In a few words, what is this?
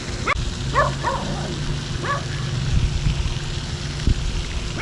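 dog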